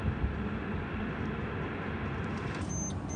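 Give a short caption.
Car travelling at highway speed: steady tyre and wind noise.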